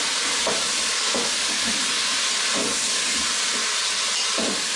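Onions, potatoes and butternut squash sizzling in the hot bowl of a Cookeo multicooker set to brown, a steady frying hiss. Occasional short scrapes come as the vegetables are stirred.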